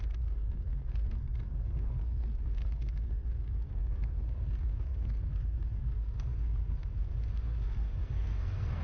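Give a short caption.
Bicycle rolling over cobblestones, picked up by a camera mounted on the bike: a loud, steady low rumble with constant rattling clicks from the tyres and frame jolting on the stones.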